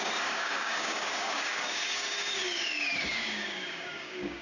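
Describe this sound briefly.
A few faint drips of water.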